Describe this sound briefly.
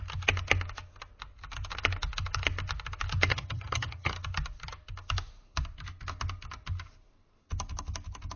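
Typing on Royal Kludge RK100 mechanical keyboards, standard and RGB versions, with Gateron switches and PBT keycaps: a fast, steady run of key clacks with a few brief pauses. This is a typing sound test.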